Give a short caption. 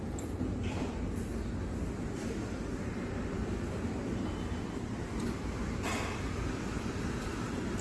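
Electric linear actuator of a dental chair running steadily as the chair is driven from its foot control switch.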